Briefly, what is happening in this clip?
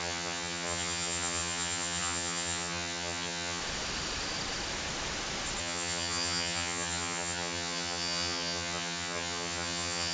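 Steady pink-style noise, a constant hiss across all pitches.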